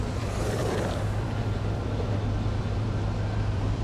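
Street traffic: a steady low hum under road noise, with a vehicle passing about a second in.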